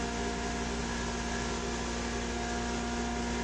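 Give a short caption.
Electric-motor-driven blower-type impact pulverizer (hammer mill) running steadily while grinding spice, a loud whirring hum with several steady tones.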